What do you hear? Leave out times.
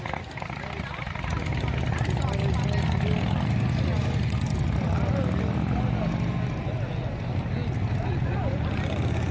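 A motor vehicle's engine running close by, a low rumble whose pitch drifts up and down.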